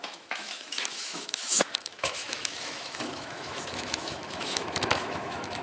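Handling noise of a hand-held phone or camera microphone: rubbing and rustling, with many irregular sharp clicks and crackles.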